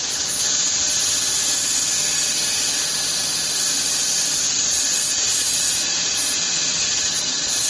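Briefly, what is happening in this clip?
Belt grinder running with its abrasive belt sanding a wooden knife handle, a loud steady whir and hiss.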